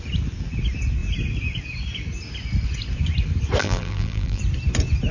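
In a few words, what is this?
golf club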